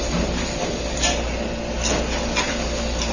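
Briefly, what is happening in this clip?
Someone eating by hand from a plate.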